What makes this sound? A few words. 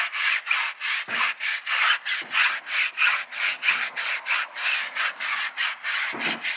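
scrub brush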